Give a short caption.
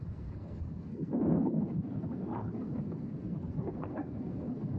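Wind buffeting the microphone and road and traffic noise while riding at speed.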